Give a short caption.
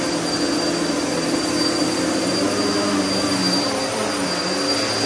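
Upright vacuum cleaner running over carpet, its motor hum wavering as it is pushed back and forth.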